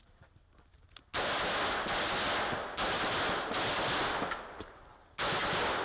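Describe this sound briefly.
Rapid strings of 9mm pistol shots from a Sig P226, fired close to the ears in quick runs with short breaks between target groups. After a brief pause near the two-thirds mark, rapid fire from an AR-15-type semi-automatic rifle follows.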